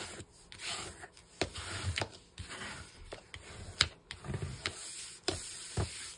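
A flat spreading tool rubbing and scraping across paper in repeated strokes as glue is spread, with a few sharp clicks among them.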